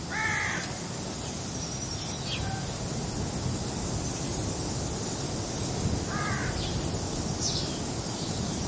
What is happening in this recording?
20210626.windy.crow.142
A crow caws repeatedly while flying, with noise from wind on trees. House Sparrow chirps also heard. Matched Stereo Pair (Clippy XLR, by FEL Communications Ltd) into Sound Devices Mixpre-3. Recorded on Revilla de Santullán (Palencia Province, N Spain)
nature, forest, summer, trees, cawing, crow, birds, field-recording, wind